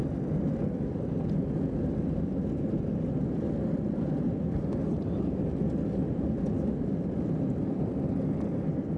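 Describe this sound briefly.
Cabin noise of an Airbus A319 during take-off and the first climb: the twin turbofan engines at take-off thrust make a steady, loud, deep roar heard from inside the cabin.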